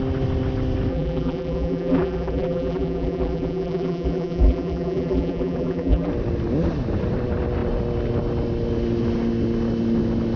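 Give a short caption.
Honda CBR600RR's inline-four engine running at cruising revs under wind rush.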